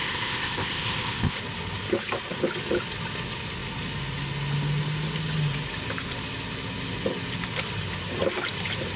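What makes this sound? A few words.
dog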